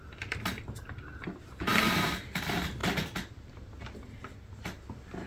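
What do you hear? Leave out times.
LEGO plastic parts being handled and pressed together: an irregular scatter of small clicks and knocks.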